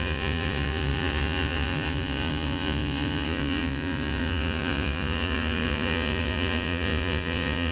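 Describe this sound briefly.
Aprilia RS 50's 50 cc two-stroke single-cylinder engine running on the move, with wind rush.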